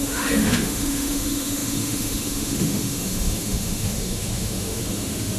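Steady hiss and hum of a powered-on laser welding machine, with a low steady tone that stops about halfway. A brief faint glide sounds about half a second in.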